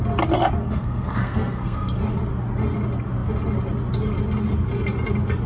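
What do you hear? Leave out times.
Steady low hum.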